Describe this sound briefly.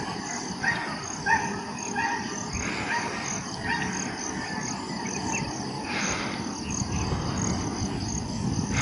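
Insects chirping in a rapid, even pulse.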